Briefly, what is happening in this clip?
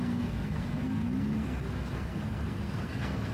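Suzuki Jimny JA11's small three-cylinder turbo engine, revved up and down repeatedly as the 4x4 works slowly through mud.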